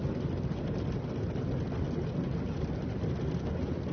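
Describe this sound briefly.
Automatic car wash foam brushes and cloth strips scrubbing and slapping against the car's windshield and body, heard from inside the car.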